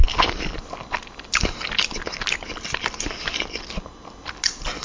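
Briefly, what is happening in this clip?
Close-miked chewing of sushi: irregular wet mouth clicks and pops.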